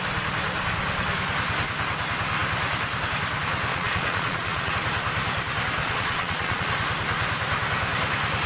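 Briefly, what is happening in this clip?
Engine of a homemade helicopter running steadily at speed during a test run of its rotor and engine, a loud, unbroken mechanical drone with a hiss over it.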